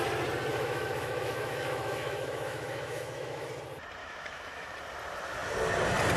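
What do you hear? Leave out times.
Passenger trains passing close at speed. MBTA bilevel commuter coaches rumble by over the rails with a steady low drone.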